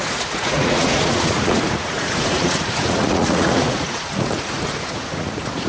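Wind buffeting the microphone, with waves lapping against the riverbank.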